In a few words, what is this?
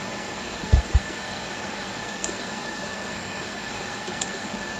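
computer mouse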